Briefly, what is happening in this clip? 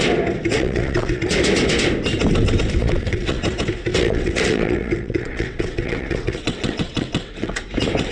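Airsoft guns firing in rapid bursts: runs of fast clicks, one after another, that start and stop again and again.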